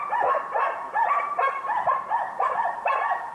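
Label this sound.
dog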